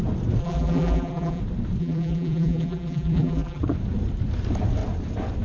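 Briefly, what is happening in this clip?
Small Cessna's single piston engine running at low power, heard from inside the cabin, as the plane rolls over a grass strip with scattered knocks and rattles.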